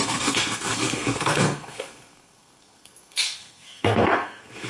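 Packing tape on a cardboard box being cut with a box cutter and pulled, with scraping and clicks. The sound stops abruptly about two seconds in, a single sharp click follows, and handling noise starts again near the end.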